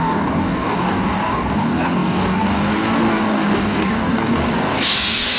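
Several demolition derby cars' engines revving hard at once, their pitch rising and falling over a dense rumble. Near the end, a loud steady hiss cuts in suddenly.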